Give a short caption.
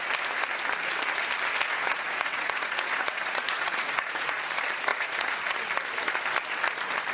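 Audience applauding, a dense, steady clapping that holds an even level throughout.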